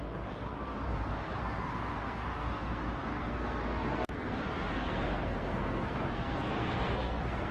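Steady outdoor background noise, an even rushing hiss over a low rumble, with no bird calls heard. It breaks off for an instant about three and a half seconds in.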